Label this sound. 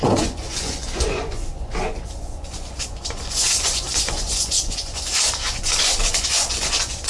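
card pack wrapper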